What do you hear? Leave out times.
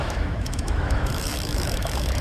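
Wind rumbling on the microphone over shallow seawater sloshing and splashing at the shoreline, with faint light clicks.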